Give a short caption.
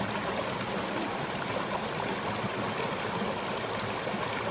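Mountain stream rushing over rocks as a steady wash of water noise.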